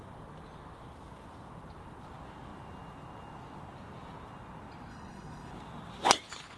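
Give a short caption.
A golf driver striking a ball off the tee.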